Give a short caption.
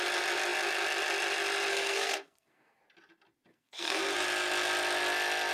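Milwaukee M12 Fuel Surge hydraulic impact driver driving 3.5-inch deck screws into wood, one screw after another. It makes a steady, dense buzz without sharp hammer blows.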